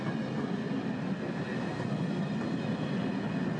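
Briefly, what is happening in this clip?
A freight train's empty log-stake wagons rolling past, wheels running over the rails in a steady rumble with scattered clicks and a faint high ringing.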